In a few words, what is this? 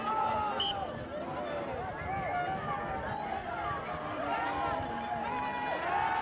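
crowd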